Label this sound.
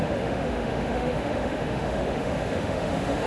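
rain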